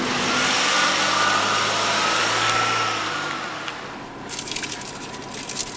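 A car passes close and drives off, its engine and tyre noise loud for about four seconds and then fading. Then a couple of seconds of light high clicking and jingling, a dog's metal collar tags being handled.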